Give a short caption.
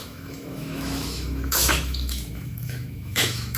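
Close-miked chewing of a mouthful of fried instant noodles (Indomie mie goreng), with a few short sharp crunches.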